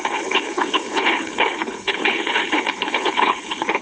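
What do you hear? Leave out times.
Crunching footsteps of a group of men walking along a railway track's gravel ballast. It is a dense, irregular crackle with no steady beat, heard through a computer's speakers.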